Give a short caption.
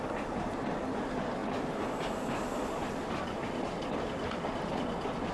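Tram running along its track, heard from on board: a steady rumble of wheels on rail with frequent sharp clicks and clacks.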